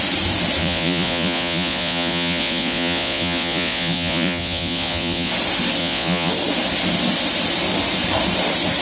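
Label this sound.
spray gun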